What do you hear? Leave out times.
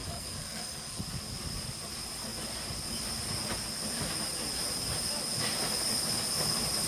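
Narrow-gauge train wheels squealing on a curve in a long, steady, high-pitched squeal.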